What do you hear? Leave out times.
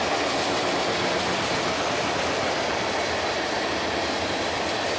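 Freight train cars rolling past, their wheels clacking steadily over the rail joints.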